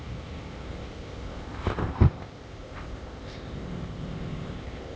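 A few light knocks and then one sharp clack about two seconds in, from parts being worked loose during an interior teardown of a 1988 Chevrolet Caprice, over a steady low hum.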